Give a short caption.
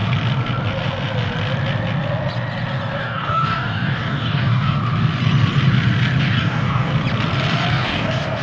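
Howling wind: a gusting low rumble with whistling tones that rise and fall as the gusts come and go.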